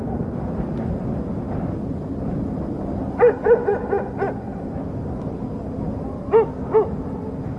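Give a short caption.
Film soundtrack under a dialogue-free night scene: a low steady hum, with short pitched tones sounding singly or in quick runs of three or four, about a dozen in all.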